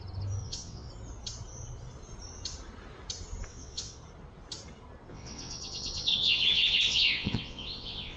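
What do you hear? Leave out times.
A bird singing.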